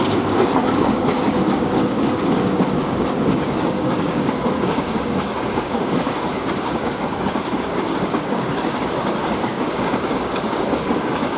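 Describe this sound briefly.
A VL80K electric locomotive passes at the head of a freight train.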